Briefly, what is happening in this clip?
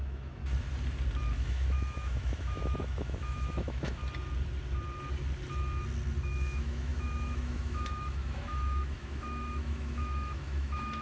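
Diesel earthmoving machines, a wheel loader and a mini excavator, running with a steady low rumble.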